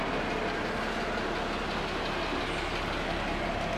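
Jeep Wrangler running at idle: a steady, even running noise with no change in pitch.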